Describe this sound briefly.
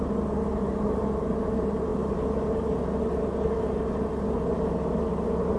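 Steady mechanical drone with a constant low hum, unchanging throughout, and a couple of faint clicks.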